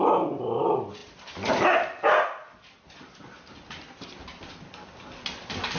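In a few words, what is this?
dog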